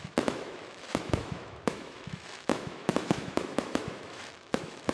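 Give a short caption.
Aerial fireworks shells bursting in quick succession.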